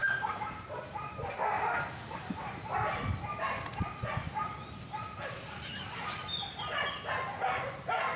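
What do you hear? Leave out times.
Puppies play-fighting, with scattered short yips and barks.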